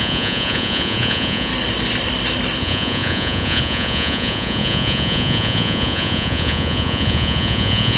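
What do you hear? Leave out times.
Electric shaver running steadily as it is moved over a moustache, a continuous motor buzz with a high whine.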